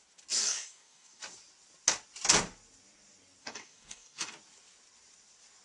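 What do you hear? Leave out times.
A string of irregular thumps and knocks on a closed wooden door, struck from the other side by a child in a tantrum.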